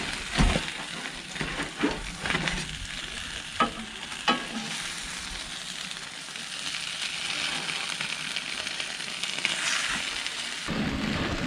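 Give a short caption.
Stuffed peppers sizzling steadily in a foil-lined pan, with a few sharp clicks and scrapes of a metal spatula against the pan and foil.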